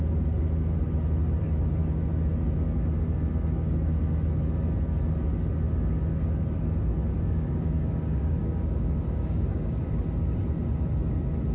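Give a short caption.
Jet airliner's engines heard from inside the cabin: a loud, steady drone with a deep hum and a few faint steady tones over it.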